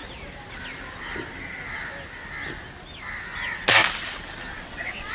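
A .22 Diana 34 Classic break-barrel spring-piston air rifle fires one sharp shot about four seconds in. Birds call faintly in the trees throughout.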